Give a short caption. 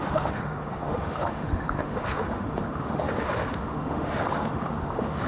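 Feet in sneakers wading through shallow seawater: an irregular splash and slosh with each step, over a steady hiss.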